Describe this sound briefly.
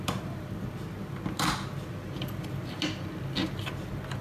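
Plastic clicks and taps from a toy RC car's remote control being handled while its batteries are fitted.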